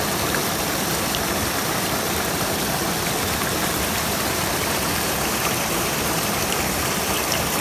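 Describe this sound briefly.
Shallow mountain stream running over rocks: a steady rush of flowing water.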